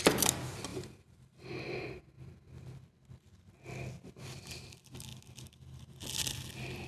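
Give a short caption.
Hands working the metal valve body and loose bolts of a ZF 6HP28 automatic transmission on a workbench: irregular clinks, scrapes and rubbing of metal parts.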